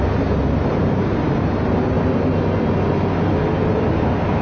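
Steady background noise: a constant low rumble and hiss, with no distinct events.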